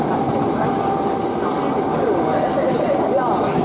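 Southern Class 377 Electrostar electric multiple unit running at speed, heard from inside the passenger car: a steady rumble of wheels on rail, with a steady whine coming in about a second in.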